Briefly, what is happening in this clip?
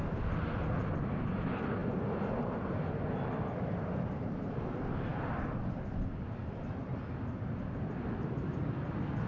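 Loud jet aircraft engine noise.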